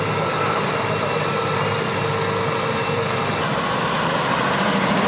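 Farm tractors' diesel engines running as the tractors move slowly along a road, a steady engine noise with a few held tones. The sound shifts a little under three and a half seconds in.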